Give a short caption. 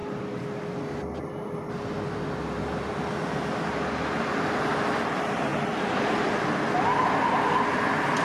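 Ambulance engine running and moving off amid street traffic.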